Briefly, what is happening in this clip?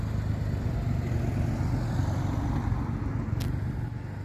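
Several motorcycles riding past one after another, their engines running steadily.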